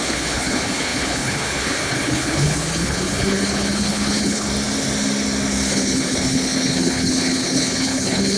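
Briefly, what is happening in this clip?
AW189 twin-turbine helicopter running on the ground, a steady loud mix of turbine whine and rotor noise.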